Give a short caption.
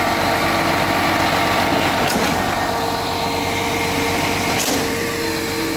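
Truck-mounted concrete pump running with a steady engine drone while pushing concrete through its boom hose.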